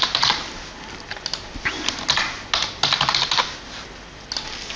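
Computer keyboard being typed on in short runs of quick keystrokes, as words are entered, with a pause of about a second near the end.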